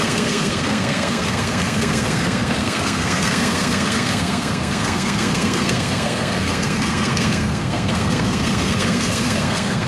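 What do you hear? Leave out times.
Intermodal double-stack well cars rolling past on jointed track, wheels clattering over the rails in a steady dense rumble.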